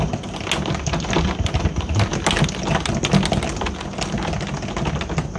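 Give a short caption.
Heavy thunderstorm rain falling: a steady hiss with dense, irregular ticks of drops striking hard surfaces close by.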